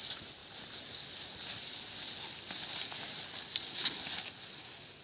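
Water buffalo grazing in leafy undergrowth: irregular crisp snaps and rustles of plants being torn and chewed, over a steady high hiss.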